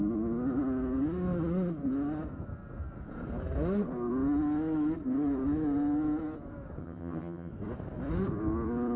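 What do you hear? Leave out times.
A 2001 Honda CR125R's two-stroke single-cylinder engine being ridden hard, its pitch climbing and dropping again and again with the throttle.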